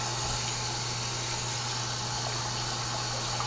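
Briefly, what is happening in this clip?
Bathroom tap running steadily into a sink, the stream splashing over small glass pipes being rubbed clean in gloved hands.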